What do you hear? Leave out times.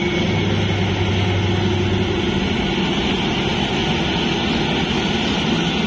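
ZDM-3 narrow-gauge diesel locomotive passing at speed.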